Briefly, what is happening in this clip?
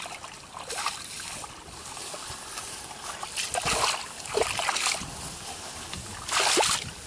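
Footsteps wading through shallow muddy water among rice stalks.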